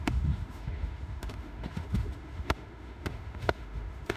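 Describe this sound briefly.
Padded sparring swords striking each other and a round shield: irregular sharp knocks and clacks scattered through the bout, some singly, some in quick pairs.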